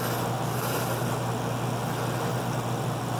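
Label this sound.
puppy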